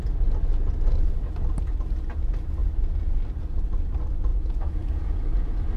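In-cabin sound of a 2013 Land Rover Defender 90's 2.2-litre four-cylinder turbodiesel under way: a steady low engine drone mixed with road noise.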